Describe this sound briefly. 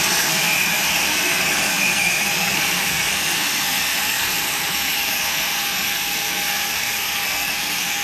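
Boeing 737 jet engines idling at low power as the airliner pulls up to its stand.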